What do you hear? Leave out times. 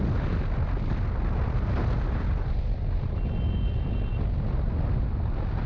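Loud wind buffeting the microphone of an action camera held out on a moving motorcycle: a constant low rumble that drowns out the engine.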